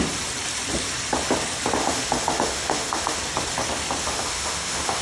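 Wood fire crackling and popping in a Solo Stove fire pit over a steady rush of running water from a garden waterfall, with a quick run of pops in the middle. A low boom from distant fireworks near the end is the loudest thing.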